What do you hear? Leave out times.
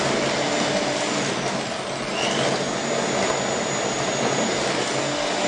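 Electric hand mixer running steadily, its beaters creaming butter and sugar in a stainless steel bowl, with a thin high motor whine over the steady mixing noise.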